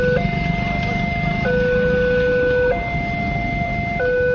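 Railway level-crossing warning alarm sounding from the crossing's pole-mounted loudspeaker. It alternates between a higher and a lower tone about every 1.3 seconds, over a low rumble.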